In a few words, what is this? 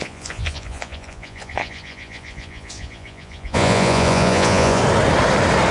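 sling, river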